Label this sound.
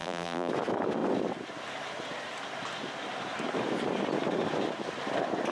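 wind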